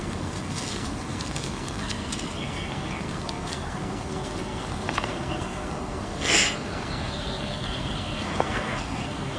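Woodland outdoor ambience: a steady low background hiss with a few faint bird chirps about two and a half seconds in, and one short, loud burst of noise about six and a half seconds in.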